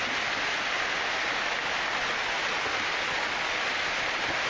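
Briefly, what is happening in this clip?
Water falling and spraying down a pothole shaft: a steady rush like heavy rain.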